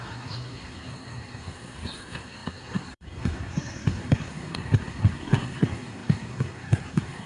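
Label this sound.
wooden stick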